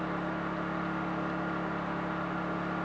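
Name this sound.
machine hum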